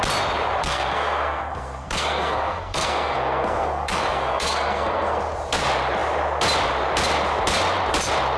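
Walther PDP full-size striker-fired pistol firing rapid strings of shots, roughly two a second, with a short pause about one and a half seconds in.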